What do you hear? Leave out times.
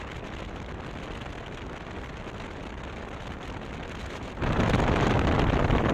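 Wind rushing over the microphone of a camera on a moving motorcycle's handlebars, riding in the rain, as a steady noise with no clear engine note.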